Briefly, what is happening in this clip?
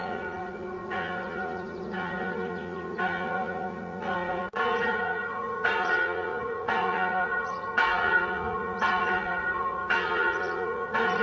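Church bells ringing in a steady peal, with repeated strikes over long, overlapping ringing tones.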